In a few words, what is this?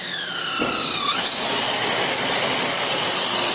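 robot motor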